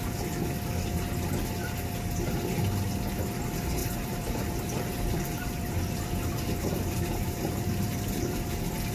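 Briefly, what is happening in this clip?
Reef aquarium's water circulation running steadily.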